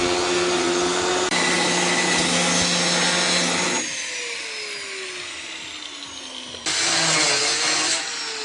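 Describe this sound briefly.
Angle grinder cutting through a wrecked car's sheet-steel body in several long stretches, its motor whining under load.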